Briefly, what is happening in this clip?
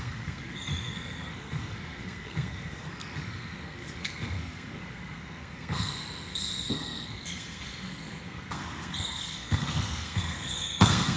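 Volleyballs being served and passed.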